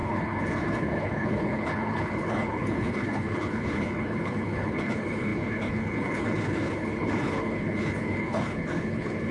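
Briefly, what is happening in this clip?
Moving passenger train heard from inside the carriage.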